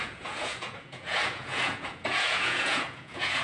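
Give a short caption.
Old wallpaper being scraped off a wall with a hand scraper.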